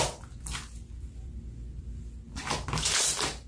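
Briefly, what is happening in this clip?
Clear slime coloured with eyeshadow and glitter being stretched, folded and poked by hand, giving a run of sharp wet pops and clicks.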